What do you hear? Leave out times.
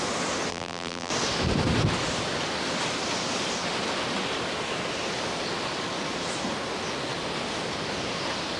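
Hurricane-force wind rushing steadily.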